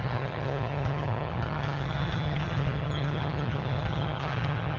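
Volleyballs bouncing on a sports-court floor over the steady din of a large gym hall.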